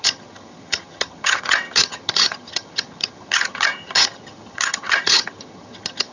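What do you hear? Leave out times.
Dymo M-8 handheld embossing label maker in use: the character wheel is clicked round to each letter and the handle squeezed to emboss it into plastic label tape, giving irregular runs of sharp plastic clicks and clacks.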